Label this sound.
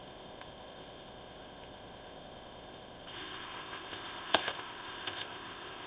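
insects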